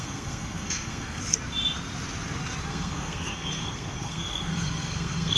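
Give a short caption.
Street ambience of road traffic: a steady low rumble.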